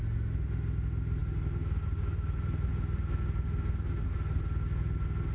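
Exhaust of a 2003 Chevrolet Impala LS's 3.8-litre 3800 Series II V6, idling steadily through a high-flow cat, resonator and dual Flowmaster mufflers. It has a deep, even pulsing note with a faint steady whine above it.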